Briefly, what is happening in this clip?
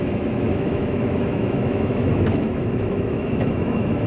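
Excavator engine and hydraulics running steadily at working revs, heard from inside the cab.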